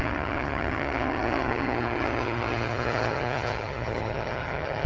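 Jet engines of a landing Airbus A320-family airliner, a steady roar with a faint low hum that sinks slightly in pitch during the first few seconds as the aircraft flares and touches down.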